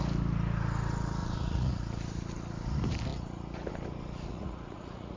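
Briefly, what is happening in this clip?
A motor vehicle's engine running steadily.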